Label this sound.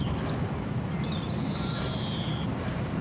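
steam locomotive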